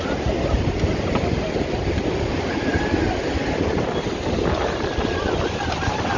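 Wind buffeting the microphone over the wash of surf, with a faint wavering whine that comes and goes in arcs about a second long.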